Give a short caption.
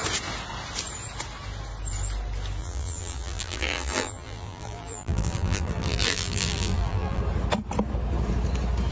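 Watermelon rind being torn and snapped off by hand.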